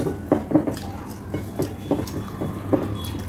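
Fingers mixing and gathering rice and dal on ceramic plates: irregular soft squishes and small taps against the plates, over a steady low hum.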